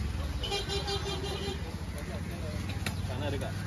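Busy street background: a vehicle engine runs close by and a horn sounds for about a second near the start, with voices in the mix. Two sharp knocks of the cleaver on the wooden chopping block come about three seconds in.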